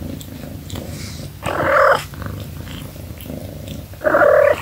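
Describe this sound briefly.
A cat purring steadily and faintly.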